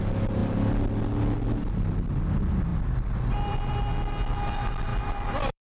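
Engine and road noise inside a moving vehicle at highway speed, then, from just under three and a half seconds in, a car horn held in one steady blast for about two seconds. The sound cuts out abruptly twice near the end.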